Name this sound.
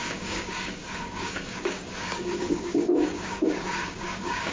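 board wiping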